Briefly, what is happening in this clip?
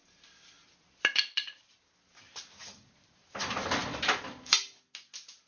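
Metal tools and front-suspension parts clinking and clanking.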